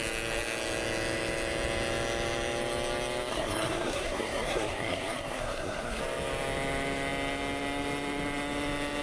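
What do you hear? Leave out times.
Yamaha RX-King's two-stroke single-cylinder engine running under way, its note climbing slowly as the bike gains speed.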